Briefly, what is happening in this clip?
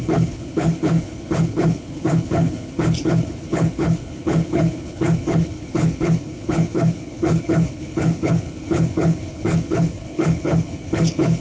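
Teleflex Arrow intra-aortic balloon pump running.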